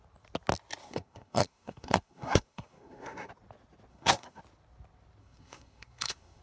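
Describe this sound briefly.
Branches and dry brush scraping and snapping close to the microphone while pushing through thick undergrowth.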